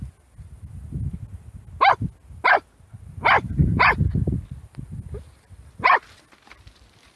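Puppy barking at a snake in short, sharp yaps, about five of them with gaps between, over low rustling in the dry brush.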